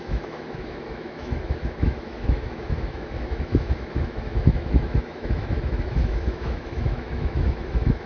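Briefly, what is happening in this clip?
A double-cut carbide burr pressed and rolled by hand over a modelling-clay dome on a paper pad: faint, irregular, dull low bumps and rubbing.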